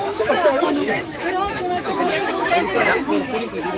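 Indistinct chatter of a group of teenagers talking over one another, with no single voice standing out.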